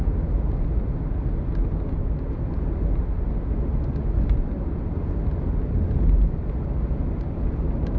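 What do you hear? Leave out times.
Steady low rumble of a car at highway speed, heard from inside the cabin: tyre and engine noise.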